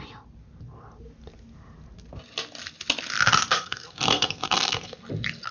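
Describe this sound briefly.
Close-miked biting and chewing of brittle spun-sugar angel-hair candy.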